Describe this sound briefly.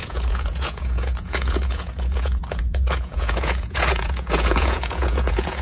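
Irregular crinkling and rustling of wrapping being torn and pulled open by hand as a yarn advent-calendar package is unwrapped.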